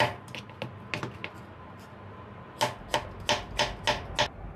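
Kitchen knife chopping vegetables on a plastic cutting board. There is a sharp knock, then a few lighter taps, and near the end six even chops, about three a second.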